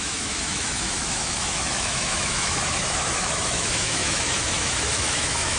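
Steady rushing roar of the Düden Waterfall, heard from the cave behind the falls, growing a little louder toward the end.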